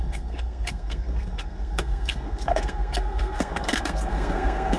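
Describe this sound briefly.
Wooden chopsticks clicking, tapping and scraping against a stainless steel lunch container while eating, many quick sharp clicks at an uneven pace, over a steady low rumble.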